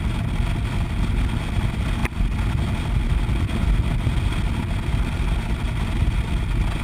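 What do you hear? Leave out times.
Cruiser motorcycle's engine heard from on the bike.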